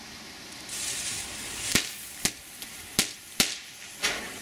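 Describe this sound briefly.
Nico Knatterblitze crackling ground firework burning.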